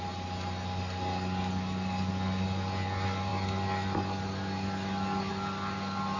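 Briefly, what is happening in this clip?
Steady drone of an aircraft cockpit.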